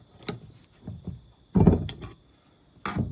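Screwdriver and hands working the magnet-lined motor housing of a Mini R50/R53 electric power steering pump loose: a series of metallic clicks and knocks, the loudest a heavier clunk a little past halfway, with another clunk near the end.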